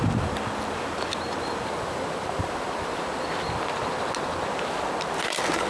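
A few sharp clicks over a low, steady background hiss: single clicks about one and a half and about four and a half seconds in, and a louder short cluster of clicks about five and a half seconds in.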